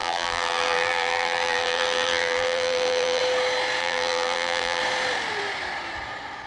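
Ralli Wolf 600W trim router's motor running free at full speed with an even high whine, then switched off about five seconds in and winding down with a falling pitch. It runs smoothly, without noise or vibration.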